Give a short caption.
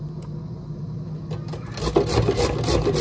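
A carrot being grated on a stainless steel box grater.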